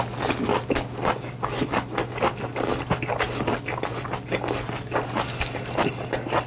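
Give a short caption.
Close-miked chewing of a big mouthful of oyster bossam (raw oysters and boiled pork wrapped in salted napa cabbage).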